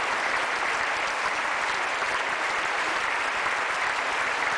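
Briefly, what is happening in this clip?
Theatre audience applauding steadily, a dense, even clapping that does not let up.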